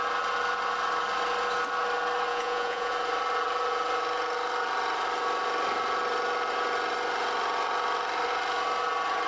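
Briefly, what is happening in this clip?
Benchtop mini milling machine running steadily with an even, whining motor tone while its cutter mills serrations into a rosette blank.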